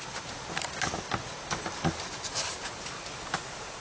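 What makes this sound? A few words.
clicks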